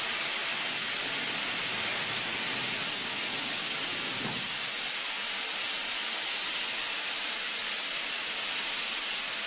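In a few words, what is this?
hiss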